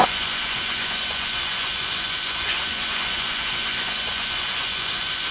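Heat gun blowing hot air, a steady hiss, as it shrinks heat-shrink tubing onto a battery cable lug.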